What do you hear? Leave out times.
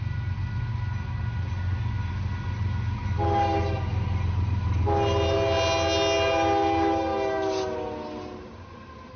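Union Pacific grain train passing.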